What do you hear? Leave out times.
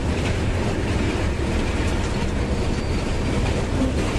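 Diesel locomotive running at about 80 km/h, heard from inside the cab as a steady low rumble of engine and wheels on the rails.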